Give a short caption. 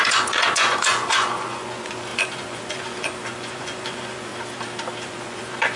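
Wrench working on a bicycle coaster wheel's rear axle nut.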